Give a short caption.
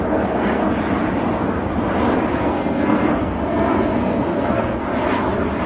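Boeing 787-9 Dreamliner's jet engines running, a loud steady rush with a hum that slowly sinks in pitch.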